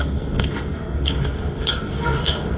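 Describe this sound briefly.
A person eating close to the microphone: irregular crisp crunches and clicks of biting and chewing, over a steady low hum.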